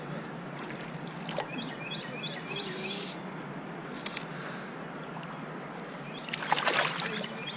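A hooked rainbow trout being played in the river: a brief burst of water splashing about six and a half seconds in, over a steady low background of moving water.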